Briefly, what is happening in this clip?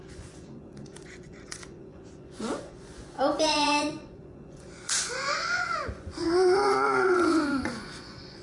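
A young girl's wordless vocal sounds.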